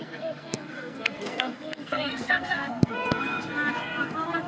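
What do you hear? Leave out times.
Footballs being kicked, a scattering of sharp thuds, under players' and coaches' shouts and calls.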